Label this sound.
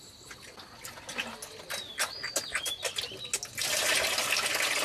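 pig feeding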